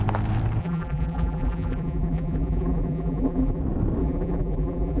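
Ford Bronco driving, heard through an outside-mounted camera: wind rushing over the microphone on top of tyre and engine noise.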